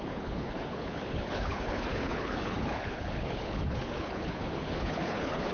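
Wind buffeting the microphone over the wash of small sea waves lapping against the rocks at the foot of a harbour wall: a steady, gusty rush of noise.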